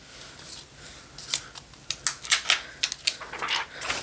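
A handheld eyeshadow palette being handled: a run of light, irregular clicks and taps that starts about one and a half seconds in and continues to the end.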